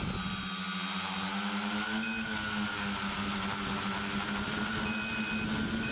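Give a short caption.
Tricopter's three brushless motors (2210N 1000kv) and 9047 propellers buzzing in flight, a loud steady hum whose pitch rises and dips several times as the throttle changes, heard from the onboard camera.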